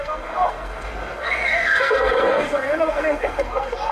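A horse whinnies once, loud and quavering, for about a second starting around one and a half seconds in.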